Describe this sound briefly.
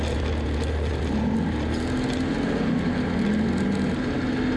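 Can-Am Outlander 650's V-twin engine running under way on a dirt trail. Its note rises and falls as the throttle changes, over a steady low hum.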